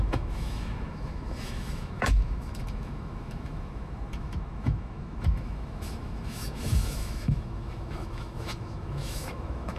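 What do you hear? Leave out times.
A few knocks and clicks with faint rustling between them.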